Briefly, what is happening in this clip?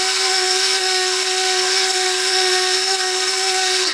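Wonderchef automatic soup maker's blade motor spinning up and running steadily with a high whine as it purées the cooked pumpkin into a smooth soup.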